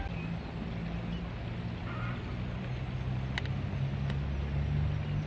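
A low, steady mechanical hum with two sharp clicks a little under a second apart just past the middle.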